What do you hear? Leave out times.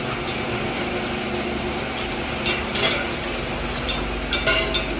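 Scattered light metallic clinks and scrapes of stainless steel bowls inside a steel wire cage as puppies lick and nudge them, over a steady low hum.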